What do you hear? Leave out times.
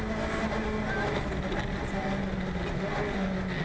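Peugeot 206 Group A rally car's four-cylinder engine driven hard on a rally stage, heard from inside the cabin. Its pitch climbs and drops again and again with gear changes and lifts.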